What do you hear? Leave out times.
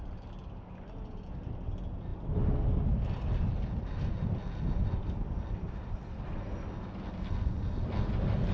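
A 1988 Doppelmayr detachable chairlift carries the chair uphill: a steady low rumble with wind buffeting the microphone. It swells and fades.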